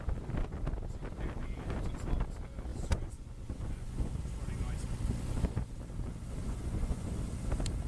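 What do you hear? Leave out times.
1924 Bullnose Morris Cowley's four-cylinder engine running steadily as the car drives along the road, heard from inside the open tourer with wind buffeting the microphone. There are a couple of brief clicks or knocks.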